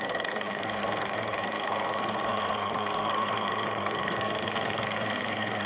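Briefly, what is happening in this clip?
Small nitro (glow-fuel) engine of a 1/8-scale RC off-road buggy idling steadily after being restarted, with no revving.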